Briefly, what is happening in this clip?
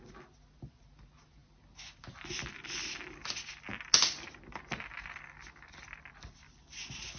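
Rattle insert inside a crocheted toy's head rattling in short irregular spells as the toy is turned and squeezed.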